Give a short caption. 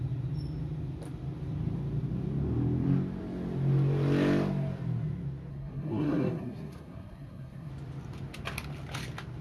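Passing motor traffic.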